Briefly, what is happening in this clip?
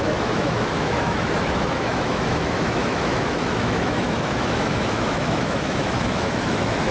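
Steady rush of falling water from man-made waterfalls, loud and even.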